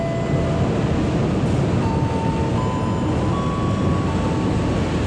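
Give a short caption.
Diesel locomotive hauling a passenger train rolling slowly into the platform, a steady rumble of engine and wheels on rail.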